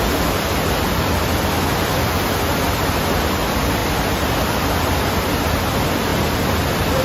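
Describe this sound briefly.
Steady rush of pumped water sheeting fast up the padded slope of an indoor sheet-wave surf simulator.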